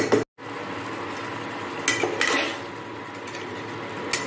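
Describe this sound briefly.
Metal spoon clinking and scraping against a pot: first a loud clatter as fried eggs and potatoes are tipped in from a bowl.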